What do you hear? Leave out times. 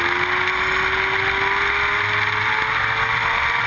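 Motorcycle engine under way heard from an onboard camera, buried in heavy wind rush on the microphone.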